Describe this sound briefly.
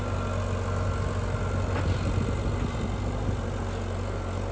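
The 123-horsepower Iveco diesel engine of a tracked digger derrick running steadily.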